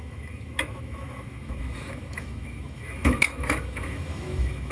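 Low rumbling wind noise on the car-mounted camera's microphone, with scattered clicks and knocks from the driver handling his harness and gear in the cockpit: one click about half a second in, a short cluster of knocks past the midpoint, and more near the end.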